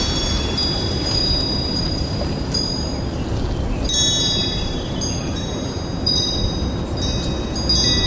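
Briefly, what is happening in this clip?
Wind chimes ringing in irregular, overlapping high-pitched strikes that fade out.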